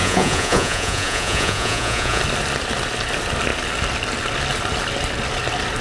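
Hot sugar caramel sizzling and crackling steadily in a nonstick skillet just after water has been added to it, while a spatula stirs it: the caramel turning into Vietnamese caramel sauce (nước màu).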